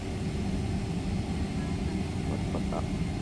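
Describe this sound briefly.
Airliner cabin noise heard from inside the passenger cabin: a steady low rumble.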